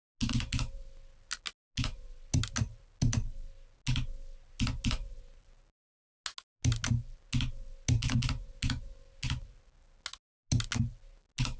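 Computer keyboard keystrokes and mouse clicks tapping in irregular runs, many with a dull low knock, with short pauses between runs: keyboard shortcuts and clicks while working in 3D modeling software.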